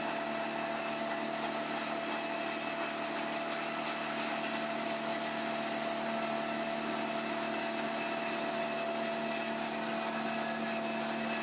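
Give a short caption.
Rotary carpet extractor running steadily, its motor-driven cleaning head spinning on the carpet while the vacuum hose draws suction: a loud, steady whine over a rushing hiss.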